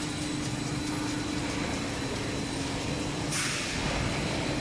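Automatic sheet-metal shearing and stacking line running with a steady hum, with a short hiss about three and a half seconds in.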